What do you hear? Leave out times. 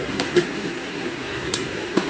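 Eating at a table: a few light clicks and taps of fingers and dishes.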